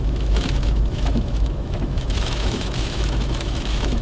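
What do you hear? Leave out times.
Car driving, heard from inside the cabin through a dash cam.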